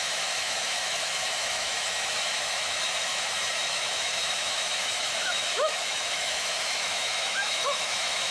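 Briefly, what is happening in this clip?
A hand-held electric hair dryer runs with a steady rushing blow.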